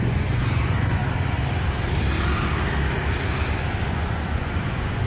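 Steady road traffic noise on a city street, a continuous low rumble of passing vehicles.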